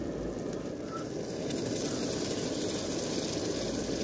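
Hot oil in a metal karahi sizzling as a chopped tomato mixture is spooned in; the sizzle grows louder about one and a half seconds in, over a steady low rushing noise.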